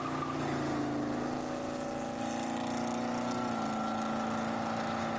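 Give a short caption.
Car engines idling side by side at a street-race start.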